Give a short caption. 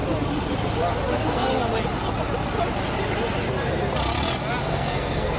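John Deere tractor's diesel engine running steadily at low speed under loud crowd chatter.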